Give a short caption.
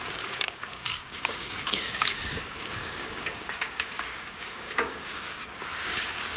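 Crackling, rustling soil and scattered sharp clicks as a garden bed is dug and earth is handled.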